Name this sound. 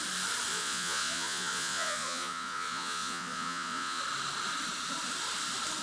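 hair dryer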